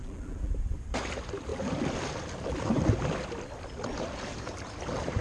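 Kayak paddle strokes splashing in river water, with water washing along the hull, starting about a second in. Before that, a low wind rumble on the microphone.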